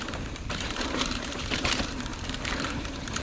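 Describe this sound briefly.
Mountain bike rolling fast along a dirt singletrack: a steady run of tyre noise on dirt and leaves, with frequent small clicks and rattles from the bike over roots and rocks, and wind rumbling on the camera microphone.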